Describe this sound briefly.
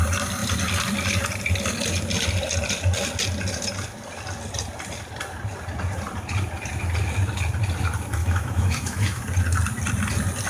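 Battery-powered toy train on plastic track: a steady whirr of its small motor and gears, with occasional clicks as it goes round the loop.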